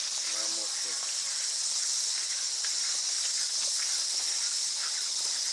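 Steady high-pitched insect chorus, an unbroken shrill drone, with faint voices in the background.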